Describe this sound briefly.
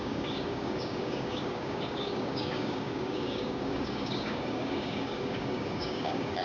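Steady low outdoor hum with scattered short bird chirps.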